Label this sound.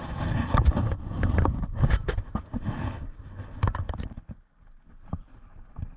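handling noise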